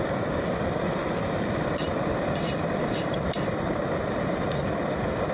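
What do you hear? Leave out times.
A run of sharp clicks.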